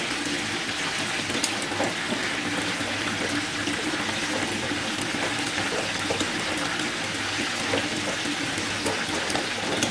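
Tongkol (mackerel tuna) pieces frying in hot oil in a non-stick pan: a steady sizzle with scattered small pops.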